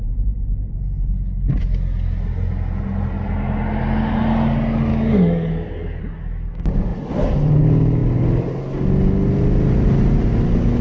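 2020 Camaro ZL1's supercharged 6.2-litre V8 pulling under acceleration. The engine note climbs, drops at a gear change about five and a half seconds in, then climbs again through the next gear.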